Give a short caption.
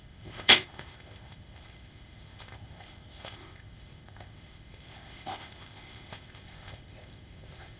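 A leather welding jacket being handled and put on: rustling of the stiff leather with a handful of scattered sharp clicks.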